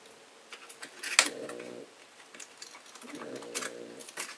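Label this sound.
packing tape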